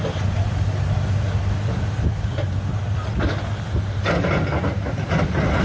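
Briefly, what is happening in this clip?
Tracked excavator's diesel engine running steadily under load as it tears at a wrecked wooden fishing boat hull.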